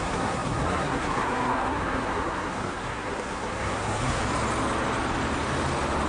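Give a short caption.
Multi-lane road traffic with cars, vans and light trucks driving past close by: a steady wash of tyre and engine noise.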